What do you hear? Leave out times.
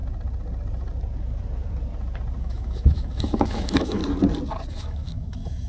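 Steady low hum.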